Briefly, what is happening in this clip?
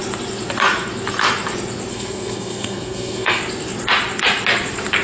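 Motorised toy trains running on plastic track, with a steady low motor hum.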